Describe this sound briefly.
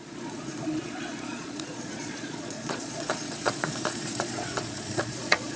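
Chopped onions, green peas and tomatoes sizzling in oil in a metal pan, with a spatula scraping and clicking against the pan as the mixture is stirred. The sizzle breaks off abruptly and starts again a few times.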